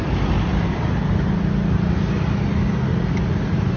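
Street traffic with a motor vehicle engine running close by: a steady low drone that grows a little stronger about one and a half seconds in.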